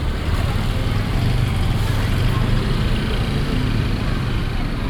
Traditional market, In the market entrance area, Traffic sound